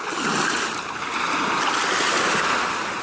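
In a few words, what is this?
waves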